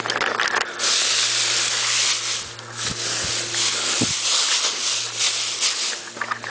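Dry grass rustling close up as someone moves about in a bed of heaped dry grass. A few light crackles come first, then a dense, steady rustle from about half a second in that eases off near the end.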